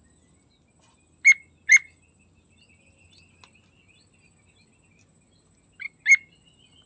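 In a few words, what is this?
bulbul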